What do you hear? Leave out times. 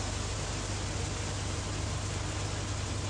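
Compact Prime combine harvester running under load while cutting and threshing soybeans: a loud, steady drone of engine and threshing mechanism with a strong low hum.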